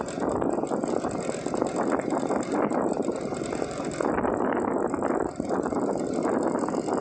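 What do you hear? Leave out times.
Small motor scooter ridden at low speed: its engine runs steadily under a rough, even rush of wind on the microphone.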